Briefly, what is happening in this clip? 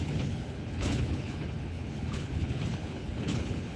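Bus interior noise while driving: steady engine and road rumble, with several brief rattles and knocks from the bus body.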